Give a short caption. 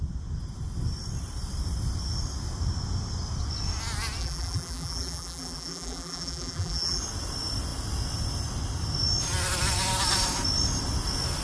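Insects chirping in a steady, high, pulsing trill.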